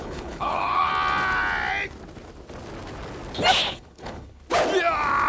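Two long, held shouts from martial-arts fighters mid-leap, each about a second and a half, with a short sharp swish between them.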